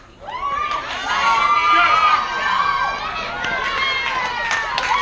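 A softball bat strikes the ball once with a sharp crack, and about half a second later a crowd of spectators and players breaks into loud, high-pitched cheering and shouting, with clapping in the last couple of seconds.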